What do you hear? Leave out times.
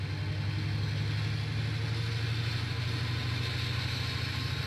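Diesel passenger train's engine heard from inside the carriage as the train pulls away from a stop.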